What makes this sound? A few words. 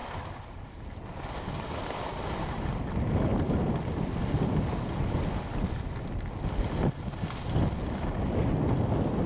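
wind noise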